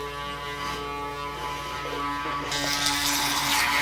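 Electric toothbrush running with a steady buzz while brushing teeth. About two and a half seconds in, a louder hissing scrub joins as the brush head works against the teeth.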